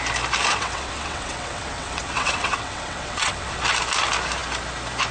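Hamsters eating and rummaging in a pile of seed mix: scattered small crunching clicks and rustles, coming in little clusters.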